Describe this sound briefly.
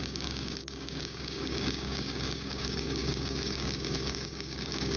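Stick (shielded metal arc) welding with a Pipeliner LH-D low-hydrogen downhill electrode on pipe: the arc crackles and sizzles steadily as the bead runs down the side of the joint, with the arc held a little long. A steady low hum runs underneath.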